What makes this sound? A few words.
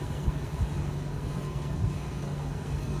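motor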